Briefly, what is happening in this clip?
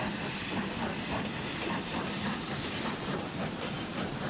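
Steam locomotive hauling a passenger train past.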